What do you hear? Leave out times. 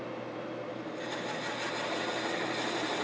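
Wood lathe running while a 1 1/4-inch Forstner bit is fed into the spinning wooden blank, boring a shallow recess.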